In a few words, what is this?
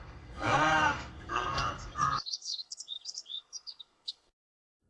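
animal calls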